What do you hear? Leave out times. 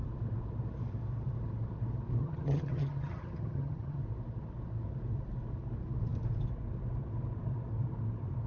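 Car cabin noise while cruising at about 30 mph: a steady low road and engine rumble.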